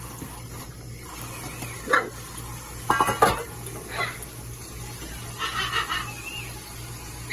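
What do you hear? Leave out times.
Kitchen faucet spray running steadily into steel bowls in a sink while a hyacinth macaw bathes. Over the running water come a few short, bending calls from the bird and sharp splashes or knocks as it moves and flaps its wet wings.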